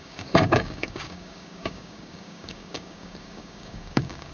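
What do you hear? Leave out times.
Needle-nose pliers and small wire eyes being worked into a wine cork by hand.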